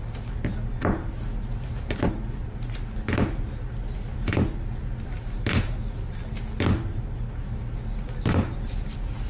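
Trading cards in rigid plastic holders clacking against each other as they are handled one by one: eight sharp clacks, roughly a second apart.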